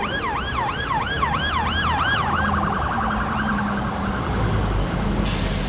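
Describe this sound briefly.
Emergency vehicle siren in a fast yelp.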